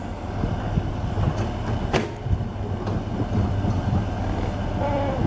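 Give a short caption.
Komatsu D65P crawler bulldozer's diesel engine running with a steady low drone, while its steel tracks clank and squeal as it crawls over rocky ground.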